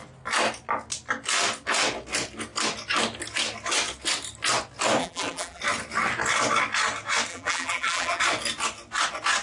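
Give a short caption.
A homemade hand scraper scraping cured resin flash off the rim of a granite composite sink in its fiberglass mold.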